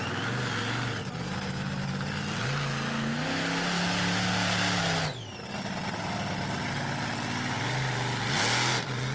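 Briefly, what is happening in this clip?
Monster truck engines revving hard, the pitch rising and falling again and again.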